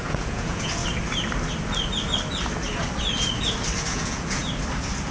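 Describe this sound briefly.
A cat crunching dry kibble from a steel bowl, faint and irregular.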